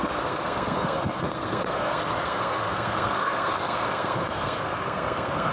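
A steady high-pitched insect trill over a low hiss, stopping about four and a half seconds in, with one sharp click about one and a half seconds in.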